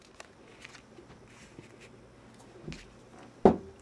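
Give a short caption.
A paper mask being handled and laid over a stamped card on a tabletop: faint rustles and small taps.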